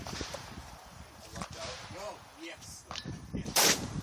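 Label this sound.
gunshot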